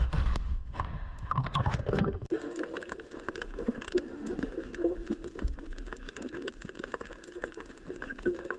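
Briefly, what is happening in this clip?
Sea water around a GoPro microphone.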